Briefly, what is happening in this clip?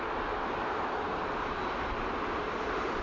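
Jet engines of a Boeing 767-400ER airliner running steadily on the ground.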